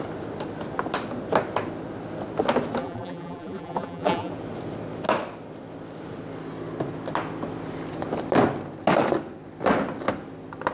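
Honda Pilot's plastic engine under tray being pushed and hooked into place by hand: irregular sharp clicks and knocks of hard plastic, with several in quick succession about eight to nine seconds in.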